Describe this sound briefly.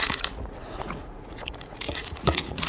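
Corgi eating meat from a plate, with irregular wet smacks, clicks and crunches of chewing.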